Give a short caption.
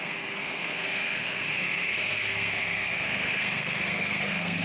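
A motor vehicle passing on the road.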